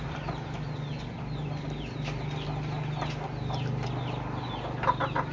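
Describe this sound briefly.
Chickens clucking, over fast repeated high chirps and a steady low hum.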